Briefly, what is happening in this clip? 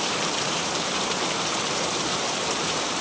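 Heavy rain falling steadily: a loud, even hiss with countless small drop impacts through it and no let-up.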